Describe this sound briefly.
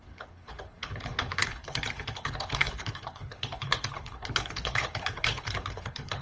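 Typing on a computer keyboard.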